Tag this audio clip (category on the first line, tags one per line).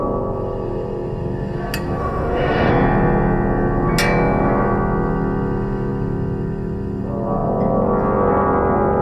Soundscapes > Other
dischordant
storm
strings
swells
wind